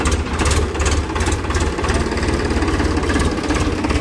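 Powertrac Euro 50 tractor's diesel engine running steadily, a low, evenly pulsing rumble.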